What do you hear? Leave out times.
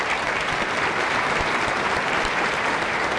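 Audience applauding: many hands clapping in a dense, even clatter that holds loud and steady.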